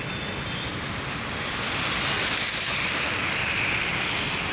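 Steady roadside traffic noise with wind on the microphone, and a swell of tyre hiss on the wet road about halfway through as a car passes close by.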